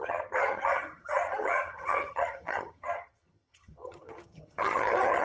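Dogs barking, a quick series of short barks for about three seconds, a brief lull, then louder barking again near the end.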